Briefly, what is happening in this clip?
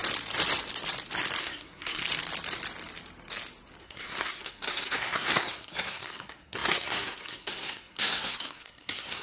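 Clear plastic packaging bag crinkling as gloved hands handle it. A few light taps come first.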